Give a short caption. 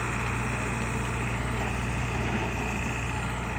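Heavy diesel construction machinery running steadily, a constant low engine drone.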